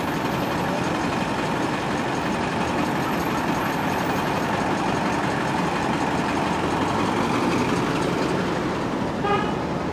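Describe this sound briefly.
Road traffic noise from buses and cars in heavy, slow congestion.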